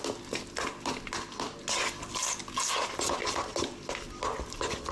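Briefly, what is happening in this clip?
A hand kneading and squeezing wet flour dough in a stainless steel mixing bowl.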